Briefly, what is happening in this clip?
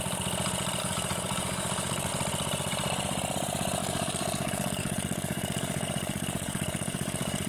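196cc single-cylinder engine of a concrete power trowel running steadily.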